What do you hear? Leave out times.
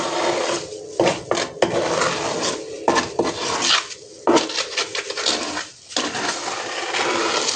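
Small steel trowel scraping and dabbing wet cement mortar onto a plastic-covered mould in irregular strokes, with several sharp clicks of metal on the mortar pot or board.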